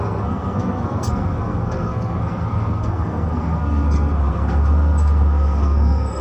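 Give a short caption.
Inside a LiAZ 5292 city bus: the engine runs with a steady low drone, and a few sharp knocks and rattles come from the cabin.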